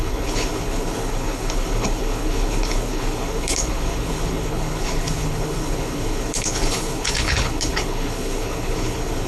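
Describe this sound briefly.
Computer keyboard typing in short, irregular bursts of key clicks, with pauses between them, over a steady low hum of room tone.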